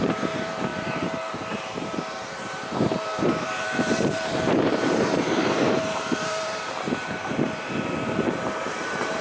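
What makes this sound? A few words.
train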